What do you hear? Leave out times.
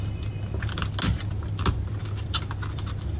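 Scattered small clicks and taps of a screwdriver, screws and metal parts against the opened chassis of an HP EliteBook 840 G3 laptop while the heatsink and fan are worked on, over a low steady hum.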